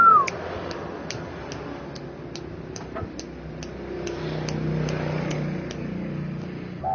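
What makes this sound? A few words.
whistling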